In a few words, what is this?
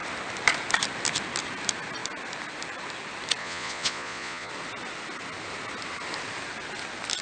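floodwater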